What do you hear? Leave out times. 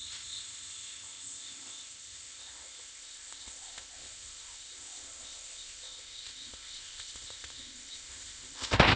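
Steady high-pitched insect chorus, a fine pulsing drone, running throughout.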